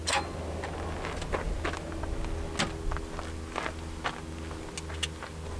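Scattered sharp clicks and knocks of gear being handled in an SUV's cargo area, the loudest just after the start and about three seconds in, over a steady low hum.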